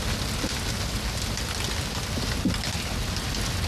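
Rain and sleet ticking and tapping irregularly on a small sailboat's cabin roof, heard from inside the cabin, over a low steady rumble, with one slightly louder knock near the end.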